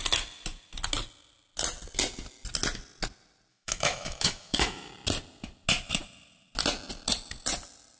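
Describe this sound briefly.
Irregular clicks, taps and crinkles of stiff printed 3D-puzzle pieces being handled and pressed together, with metal tweezers working the pieces, separated by moments of dead silence.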